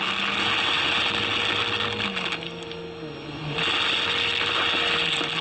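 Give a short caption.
Upright bagless vacuum cleaner running at full power while it is pushed over a pile of carpet lint and pistachio shells. The motor's pitch repeatedly dips and recovers as the head takes in the pile, and the rush of air swells and drops with each pass, with shells crunching and rattling as they are sucked up.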